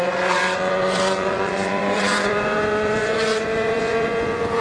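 Motorcycle engine pulling steadily under acceleration, its pitch climbing slowly and evenly as the bike gathers speed, with brief whooshes every second or so.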